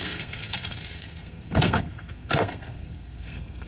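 Two sharp knocks, a little under a second apart, against a steady low background.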